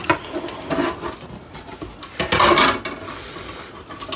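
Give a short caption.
Small clicks, taps and rustles of metal dies, paper and cutting plates being handled on a craft desk.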